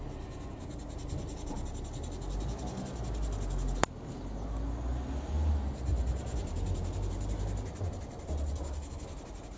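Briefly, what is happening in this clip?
Light, fast scraping of a hand tool along a plastic scale-model gun barrel as its moulding seam line is cleaned off. Handling bumps and a few sharp clicks sound.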